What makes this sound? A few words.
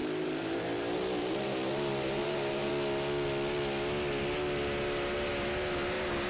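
truck engine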